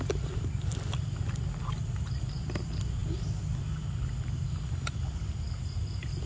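Steady low rumble of wind on the microphone, with scattered soft clicks of a macaque biting and handling a ripe mango close by.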